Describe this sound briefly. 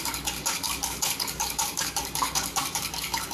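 A wire whisk beating eggs in a glass bowl.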